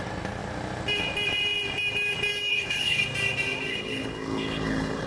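Street traffic noise with a vehicle horn sounding steadily for about three seconds, starting about half a second in; a lower-pitched tone follows near the end.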